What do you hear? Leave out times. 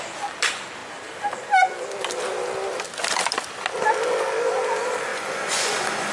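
Outdoor background noise with scattered sharp clicks and knocks and a few short series of chirping calls.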